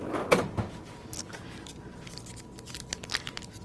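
Kitchenware being moved about in a cupboard: one sharper knock about half a second in, then lighter scattered clicks and taps.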